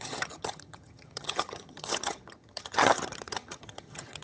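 Wrapper of a Topps Heritage baseball card pack crinkling and tearing as it is pulled open by hand. The crackles come irregularly, with a louder one about three seconds in.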